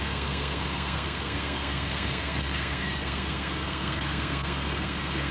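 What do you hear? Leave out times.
Vervaet self-propelled machine's diesel engine running at a steady drone while pumping water for irrigation, with an even hiss of water spray over it.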